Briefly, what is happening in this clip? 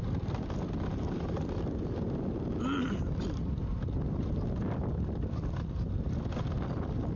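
Wind buffeting the microphone over a steady low rumble from a moving vehicle.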